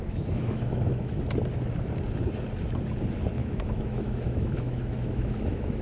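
Wind buffeting the microphone on a kayak at sea, over a steady low hum that drops out near the end. There is a sharp knock right at the start and a few faint clicks.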